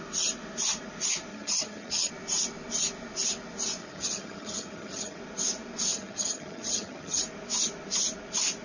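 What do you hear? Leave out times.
Pastry brush dabbing egg wash onto raw date-filled pastry rolls on a metal baking tray.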